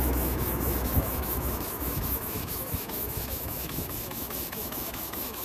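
Hand sanding with a sanding block on the primed alloy body panel of a Land Rover 109: even back-and-forth strokes, several a second. The panel is being blocked back through the blue guide coat to find the low spots.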